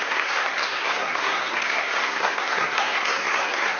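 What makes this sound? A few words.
applause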